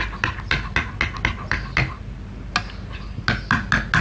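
Metal spoon clinking against a glass bowl while beating a liquid egg and milk mixture: about four quick clicks a second, a pause of a second or so, then faster clicks near the end.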